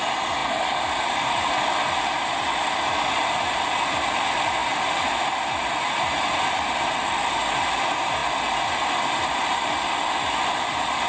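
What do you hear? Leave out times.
Portable gas torch flame burning loudly and steadily, heating a copper tube joint on a refrigerator compressor for brazing with silver rod.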